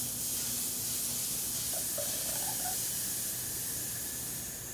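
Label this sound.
raccoon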